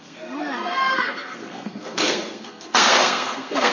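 Men shouting, then a bull ramming into metal: a short crash about two seconds in and a louder bang with a rattling tail just before three seconds.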